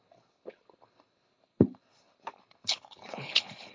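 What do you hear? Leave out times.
Close-miked eating with the hand: wet chewing, lip smacking and crunching, fingers working rice and chicken curry on a plate, with scattered sharp clicks and a couple of louder knocks.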